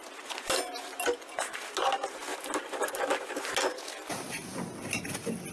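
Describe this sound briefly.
Scattered metallic clicks, clinks and scrapes of a hand driver working the mounting bolts of an old refrigerator compressor.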